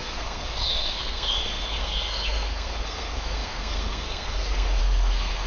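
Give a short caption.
Rainforest ambience: many birds chirping and trilling over a steady hiss.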